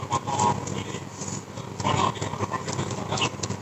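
A foam sponge dabbing and rubbing paint onto the clay-covered surface of a glass bottle: faint, irregular scuffs and pats.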